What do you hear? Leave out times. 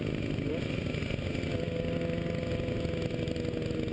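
Motorcycle engine running under way, heard from the rider's seat.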